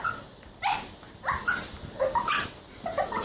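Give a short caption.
Small shaggy dog making a string of short, high whimpers and yips, a dozen or so brief sounds with short pauses between them.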